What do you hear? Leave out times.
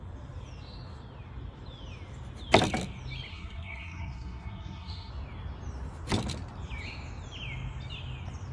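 Cordless drill run in six short bursts, drilling into 2x4 lumber. Afterwards, birds chirp faintly and there are four single sharp knocks.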